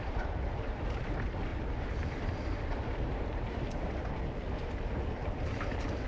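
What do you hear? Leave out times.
Off-road trail vehicle on the move: a steady rumble of engine and rattling.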